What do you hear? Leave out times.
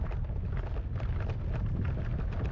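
Wind buffeting the microphone of a camera on a moving mountain bike, a steady heavy rumble, over a dense crackle of tyres on a rough dirt trail and the bike rattling.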